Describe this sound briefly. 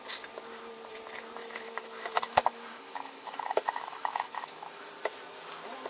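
Irregular scratching, rubbing and small sharp clicks of close hand work on a Konica EFJ compact film camera while its light seals are being replaced.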